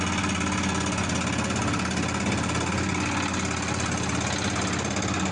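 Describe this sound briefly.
Electric scroll saw running steadily, its blade stroking rapidly up and down as it cuts through a block of wood.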